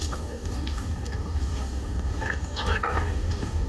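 A Siberian husky eating peanut butter: faint wet smacks and clicks of the mouth as she licks and chews, growing denser about two and a half to three seconds in, over a low steady hum.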